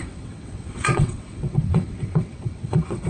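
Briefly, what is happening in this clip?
Electric guitar strings being picked softly: scattered quiet plucks and string clicks.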